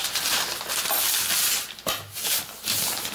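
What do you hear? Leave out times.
Brown kraft paper rustling and crinkling in irregular bursts as it is handled and wrapped around a cylindrical firework shell.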